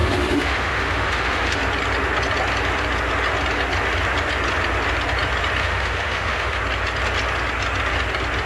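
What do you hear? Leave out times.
HO scale model train, Walthers F-unit diesels pulling a string of boxcars, running past with a low rumble and wheels clicking over the track.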